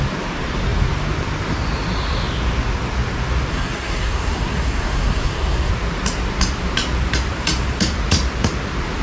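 Steady low rumble with, in the second half, a quick run of about eight sharp clicks over two seconds.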